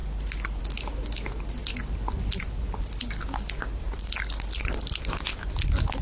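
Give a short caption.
Close-up crunchy chewing and biting: a dense, irregular run of crisp crunches.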